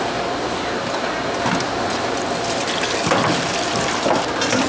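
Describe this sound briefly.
Kitchen shears snipping into live spiny lobster shells, with irregular sharp clicks and the clatter of shells knocking on a stainless steel sink, over a faint steady hum.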